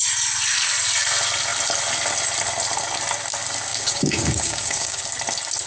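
Beaten eggs poured into a hot steel pan, sizzling loudly as they hit the metal a moment in and then frying steadily with crackles. A brief low thud about three and a half seconds in.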